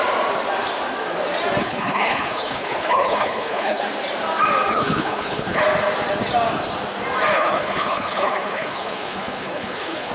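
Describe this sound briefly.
Dogs barking and yipping now and then over continuous crowd chatter.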